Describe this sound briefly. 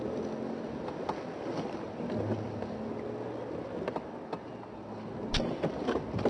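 Open game-drive vehicle's engine running as it moves over rough bush ground.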